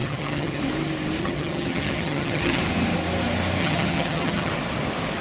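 Road traffic: cars and a light truck drive past with their engines running. A heavier engine note swells in the middle. Over it all is a steady rush of strong dust-storm wind.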